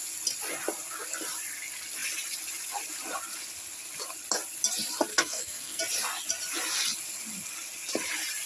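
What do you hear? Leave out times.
Fish heads frying in spiced oil and masala in a karai (wok-style pan), sizzling steadily, while a metal spatula stirs them, with frequent sharp scrapes and knocks against the pan.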